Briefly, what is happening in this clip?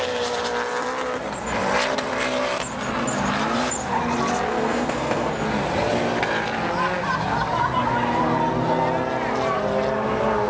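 Several drift cars sliding in tandem, engines revving hard with pitch rising and falling and tyres squealing through the drifts.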